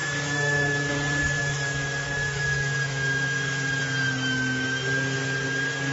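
Electric orbital sander running steadily while sanding the underside of a sailboat's keel, a steady motor whine with a low hum beneath it.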